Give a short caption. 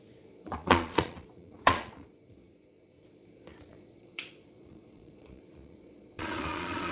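A few sharp clicks and knocks.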